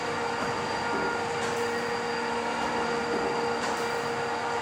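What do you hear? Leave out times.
A 1915 Crossley Brothers 150 hp single-cylinder horizontal gas engine running slowly.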